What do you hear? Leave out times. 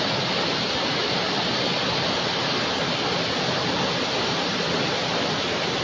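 Waterfall cascading over rocks.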